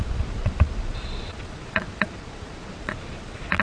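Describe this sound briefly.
A handful of sharp, isolated clicks and light knocks from a small sailing yacht's rigging and deck fittings as it moves under sail, over a faint steady background.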